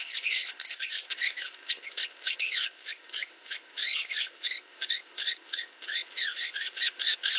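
Fast-forwarded audio of a wooden calendar number tumbler being flipped over and over: rapid clicking with squeaky, high-pitched chirps, all raised in pitch by the speed-up.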